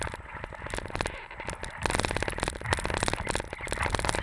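Skis scraping and crackling over deep snow while a dog team tows the skier, a dense run of rough noise that gets louder about two seconds in.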